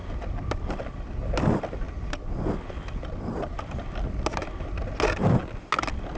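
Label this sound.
wind noise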